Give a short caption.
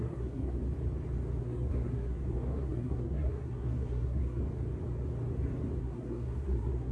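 LG washing machine running a cycle: a steady low hum and rumble.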